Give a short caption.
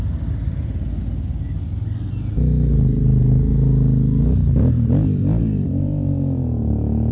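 Several motorcycles ride past one after another as they pull away.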